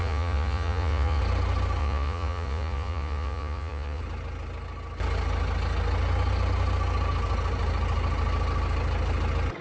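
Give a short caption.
A steady engine-like drone.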